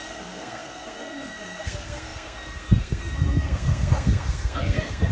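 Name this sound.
wind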